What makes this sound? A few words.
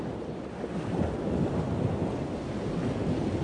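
ocean surf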